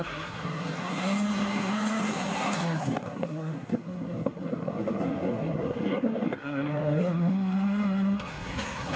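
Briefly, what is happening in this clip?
A Škoda Fabia R5 rally car's turbocharged 1.6-litre four-cylinder engine is revved hard through the gears at full stage pace. The pitch climbs in each gear and drops at every upshift, over several passes of the car.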